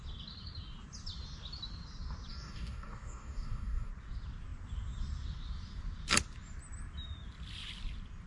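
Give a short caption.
Small birds chirping in short bursts over a low steady rumble.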